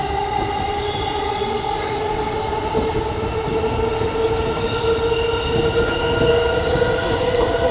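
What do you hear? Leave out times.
JR Chuo Line electric train under way: its inverter and traction motors give a whine of several tones that rises steadily in pitch as the train gathers speed, over the rumble of wheels on rail.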